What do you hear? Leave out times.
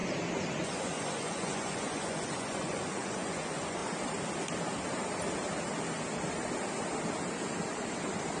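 Steady outdoor background noise, an even rushing hiss.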